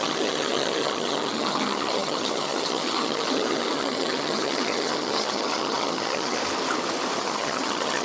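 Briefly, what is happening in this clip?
Steady rush of water pouring from an outlet into a canal, churning at the base of the concrete wall.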